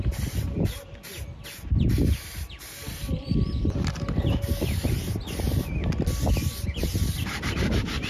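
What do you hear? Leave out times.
Aerosol clear lacquer spray can hissing in many short bursts, on and off, over a low rumble.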